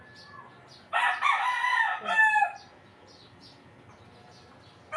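A rooster crowing twice: one long crow about a second in, and a second crow starting near the end.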